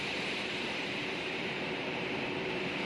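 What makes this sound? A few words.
CNC machine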